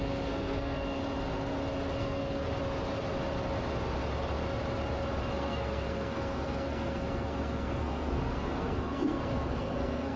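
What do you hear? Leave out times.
Self-propelled cucumber harvester's engine running steadily, a constant machine hum with a few steady tones.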